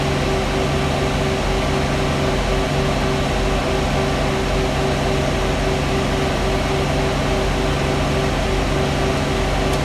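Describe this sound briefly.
Inside a moving bus: the loud, steady hum of the saloon's ventilation fan over the running diesel engine.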